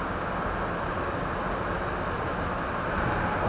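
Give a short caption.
Steady road and engine noise of a car driving, heard from inside the cabin through a windshield-mounted dashcam's microphone.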